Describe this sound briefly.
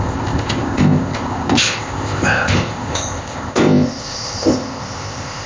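A series of knocks and clunks from the plywood lid and aluminum frame of a pop-up rooftop tent being handled and set down, about five in all.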